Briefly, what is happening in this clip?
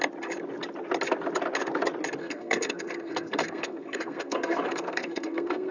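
A tap being turned with a crescent wrench through a stripped spark plug hole in a vintage outboard's cylinder head, cutting new threads: irregular metallic clicks and scraping from the tap and wrench, over a steady background hum.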